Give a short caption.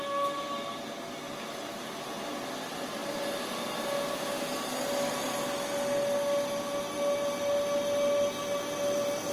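DB Class 425 electric multiple unit rolling past along a station platform, its electric traction equipment giving a steady whine over the rolling noise of the wheels.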